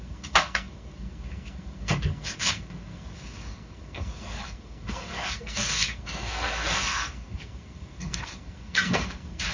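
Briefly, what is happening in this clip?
Brush strokes rubbing and scratching across unstretched canvas, in irregular strokes of varying length.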